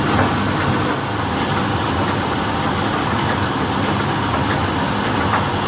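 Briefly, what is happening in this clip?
Miele Professional PT 7186 XL commercial tumble dryer running in its heated drying phase: a steady hum from the drum motor and heating blower fan as the 8 kg drum turns a load of cloth rags, with a few faint knocks from the tumbling load.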